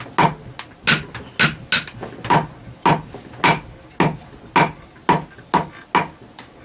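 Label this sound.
hammer on anvil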